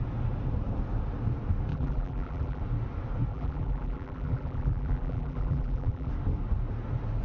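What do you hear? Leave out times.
Car interior road and engine noise while driving, a steady low rumble.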